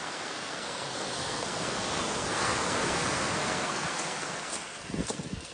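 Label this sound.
ocean surf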